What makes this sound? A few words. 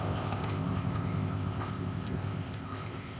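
vehicle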